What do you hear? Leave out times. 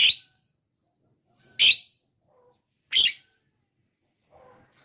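A Javan myna calling loudly and persistently.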